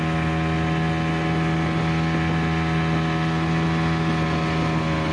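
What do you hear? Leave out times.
Outboard motor of a small boat running at steady speed, with the hull cutting through the water.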